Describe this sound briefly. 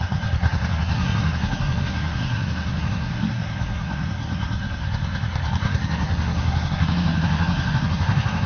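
Pasquali 425 compact tractor's engine running steadily under load while pulling a mouldboard plough through the soil.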